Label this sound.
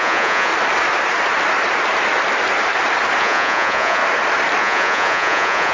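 audience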